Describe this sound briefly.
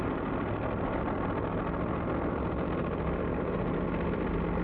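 Engines of two drag-racing pickup trucks, one of them turbocharged, running at the starting line.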